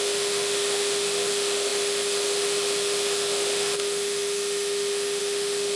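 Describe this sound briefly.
Belt grinder running with a steady hum and hiss.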